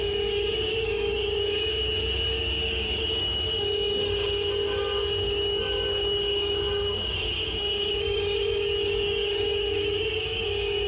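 Vehicle horns, likely from the trucks, sounding in long, overlapping sustained blasts with only brief breaks every few seconds, over a low rumble.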